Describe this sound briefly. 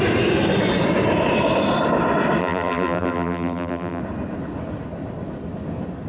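Double-stack intermodal freight cars rolling over the rails.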